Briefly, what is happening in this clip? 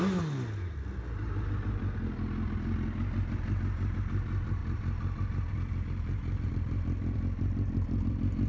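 A 2000 Suzuki Hayabusa's 1300 cc inline-four idling steadily through an aftermarket Radical silencer.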